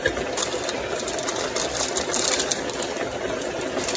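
A pot of instant noodles boiling hard on the stove: a steady bubbling rumble with scattered crackles, and a sharp tap right at the start.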